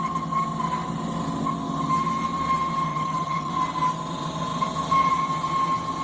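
Z28-215 two-axis rebar thread rolling machine running: a steady mechanical hum with a constant high whine over it.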